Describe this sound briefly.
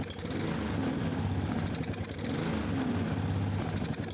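Briggs & Stratton 163 cc lawn mower engine running from a cold start.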